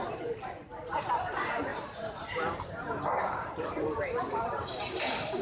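Indistinct voices of a handler and spectators in a large hall, with a dog barking as it runs the agility course.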